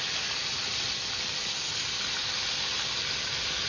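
Battered tofu pieces frying in hot oil in a wok, a loud, steady sizzle.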